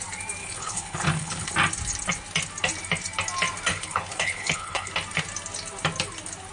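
Chopped garlic frying in a pan with a steady high sizzle. Many sharp ticks and taps come in as it is stirred with a wooden spatula.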